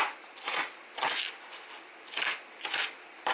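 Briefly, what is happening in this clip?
Kitchen knife chopping an onion on a cutting board.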